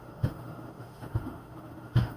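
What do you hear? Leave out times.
Computer keyboard keys tapped in short, irregular clicks, some in quick clusters: a word being typed and partly deleted.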